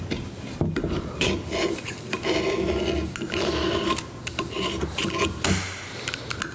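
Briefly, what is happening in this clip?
Razor blade trimming a Turcite wear strip flush against the cast-iron edge of a lathe cross slide: a run of irregular scraping and rubbing strokes as the blade shaves the plastic strip.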